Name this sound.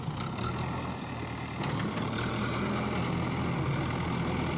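backhoe loader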